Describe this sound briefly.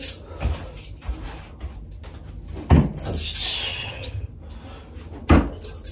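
Steel bo-shuriken clinking together in the hand.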